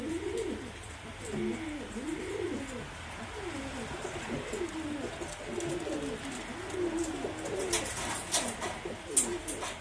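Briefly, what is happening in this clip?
Domestic pigeons cooing continuously, several wavering coos overlapping one another.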